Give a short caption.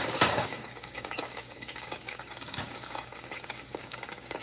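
Chopped ginger sizzling and crackling in hot oil in a nonstick saucepan.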